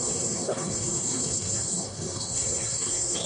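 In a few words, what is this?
insects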